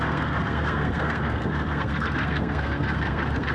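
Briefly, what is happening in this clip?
Motorcycle-and-sidecar tricycle running steadily at road speed: the engine's drone, mixed with wind and road noise heard from inside the sidecar.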